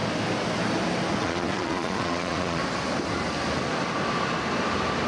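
Steady, loud background din with no distinct events standing out.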